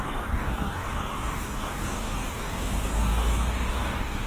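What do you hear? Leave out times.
Street traffic.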